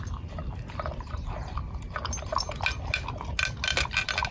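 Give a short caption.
A dog eating dry kibble from a plastic slow-feeder bowl: crunching and kibble clicking and clattering against the bowl.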